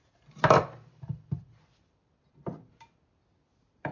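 A few knocks and clunks of an electric coffee grinder's stainless steel cup being lifted off its base and handled, the loudest about two-thirds of a second in. The grinder motor is off.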